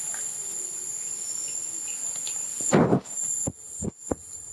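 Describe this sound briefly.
Steady high-pitched drone of insects in the trees.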